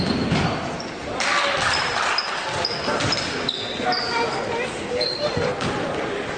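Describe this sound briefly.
Basketball game sound in a gymnasium: a ball dribbling on the hardwood floor, with many voices of players and spectators calling out, echoing in the large hall.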